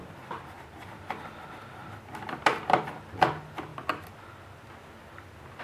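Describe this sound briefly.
Scattered light clicks and taps of a small screwdriver and fingers on a laptop's plastic and metal chassis as the single screw under the keyboard is removed.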